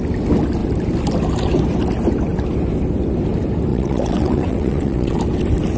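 Shallow harbour water lapping and trickling against shoreline rocks, with faint small splashes over a steady low rumble.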